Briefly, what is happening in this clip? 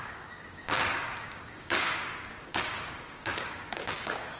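A basketball bouncing on the court floor and banging off the backboard and rim, each knock echoing around the large empty gym, with a few short squeaks.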